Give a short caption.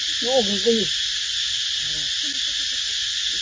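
Steady high drone of forest insects.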